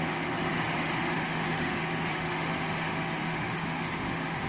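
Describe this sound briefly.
Full-feed combine harvester running under load as it cuts and threshes rice paddy.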